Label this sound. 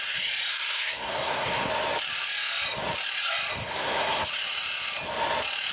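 disc sander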